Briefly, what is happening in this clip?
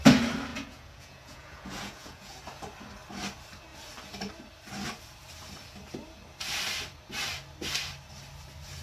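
Thin wooden rolling pin rolling out flatbread dough on a wooden board: repeated rubbing strokes and light wooden taps and clicks.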